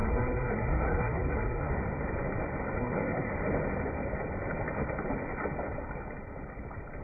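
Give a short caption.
Pond water churning and sloshing where a person has just jumped in, dying down gradually.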